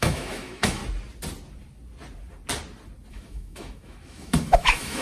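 Irregular dull thumps and knocks as big rolls of bubble wrap are moved about and set down on a carpeted floor.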